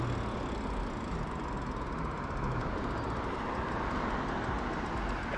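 Wind rushing over the microphone and tyre noise from an e-bike riding along a paved street, a steady rushing sound. A low hum falls slightly in pitch and fades out about half a second in.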